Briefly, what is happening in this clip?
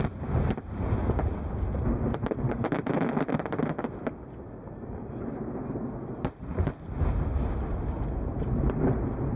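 Fireworks display: aerial shells bursting in a rapid, irregular barrage of sharp bangs and crackles over a steady low rumble.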